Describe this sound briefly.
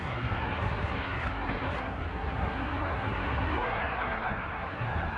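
Airbus A350 jet engines (Rolls-Royce Trent XWB) running as the airliner rolls along the runway: a low rumble under a high engine whine.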